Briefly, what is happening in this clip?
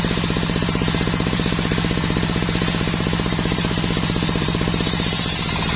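Belt-driven table circular saw running with a rapid, even pulsing, its blade ripping along a sengon (albizia) plank.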